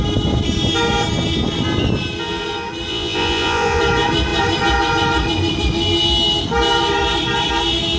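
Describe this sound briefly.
Many car horns honking at once in celebration, several steady tones at different pitches overlapping and sounding on and off without pause, over the running of car engines and tyre noise.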